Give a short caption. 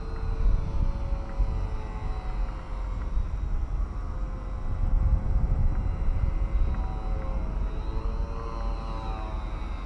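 Radio-controlled Super Cub LP model plane's brushed electric motor and propeller whining in flight, the pitch sliding up and down as the plane passes and the throttle changes.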